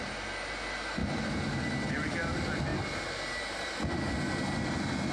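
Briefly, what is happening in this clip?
Jet engine of a jet-powered school bus whining steadily.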